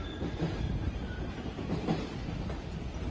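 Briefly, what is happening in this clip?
New York City subway train running by, wheels rumbling on the rails.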